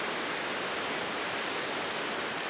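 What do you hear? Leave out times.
Steady rushing noise of sea surf.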